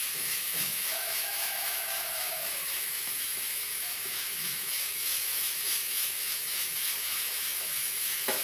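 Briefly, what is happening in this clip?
Metal spoon scraping and knocking as it scoops thick, freshly blended soap paste out of a plastic blender jar into plastic tubs, with a couple of brief squeaks, over a steady high hiss.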